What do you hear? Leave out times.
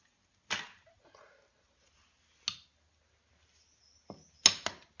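A large long-handled cable lug crimper being set over a copper lug on heavy battery cable and squeezed for the first crimp: about nine sharp metallic clicks and clacks.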